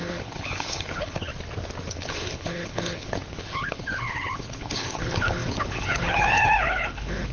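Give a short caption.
Golden Doodle whimpering.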